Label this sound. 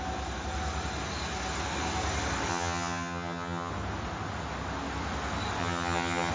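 diesel train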